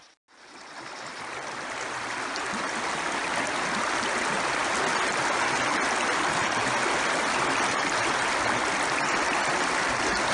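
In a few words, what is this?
river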